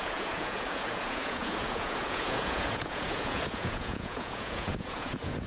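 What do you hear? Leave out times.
Fast shallow river water rushing through a rocky riffle as a kayak runs it, waves splashing against the bow, with wind buffeting the microphone.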